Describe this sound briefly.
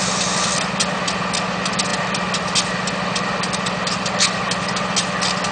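GE CW40-8 diesel-electric locomotive idling: its V16 diesel runs with a steady drone and frequent sharp clicks.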